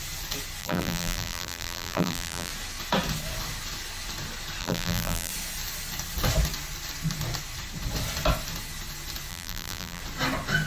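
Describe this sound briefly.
Wooden spoon stirring fried rice in a stainless-steel pot on the hob, with faint sizzling and irregular knocks and scrapes of the spoon against the pot.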